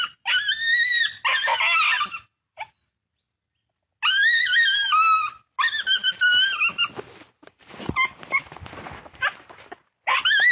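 A dog caught in a trap set for jungle fowl, yelping and whining in distress: a string of high, wavering cries, each under a second long, broken by a short pause and a stretch of rustling and scuffling in the brush, then more loud cries near the end.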